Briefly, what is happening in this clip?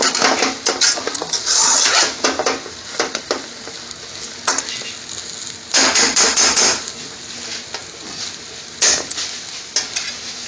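Metal spatula scraping and knocking against a pan as a green bean and potato stir-fry is stirred, in irregular clusters of strokes with pauses between, over a low frying sizzle.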